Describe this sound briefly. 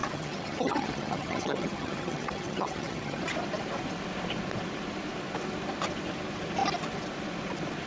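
A kitchen knife slicing a cooked sirloin steak, knocking and tapping on a plastic cutting board at irregular intervals.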